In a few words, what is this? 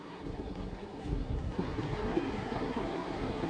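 ocean waves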